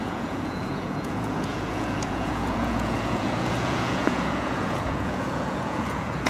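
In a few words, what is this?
tram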